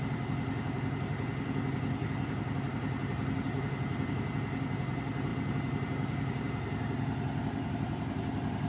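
Pakistan Railways ZCU-20 diesel locomotive 6403 idling while standing still: a steady, evenly pulsing low engine throb with a thin steady high whine above it.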